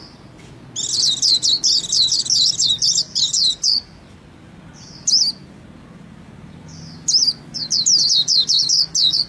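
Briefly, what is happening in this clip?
Caged white-eye singing.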